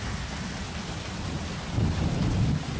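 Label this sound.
thunderstorm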